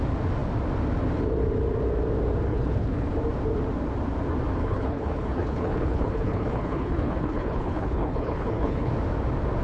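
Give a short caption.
Jeep Renegade driving along a road.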